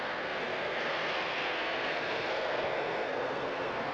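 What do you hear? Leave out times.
Harrier GR9A jump jet hovering, its Rolls-Royce Pegasus vectored-thrust turbofan giving a loud, steady jet roar.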